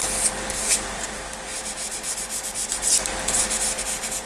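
Flat filling knife scraping and rubbing over a sheet of acetate laid on a Bondo-filled silicone mould, smoothing it down to press out air bubbles, with a few light ticks.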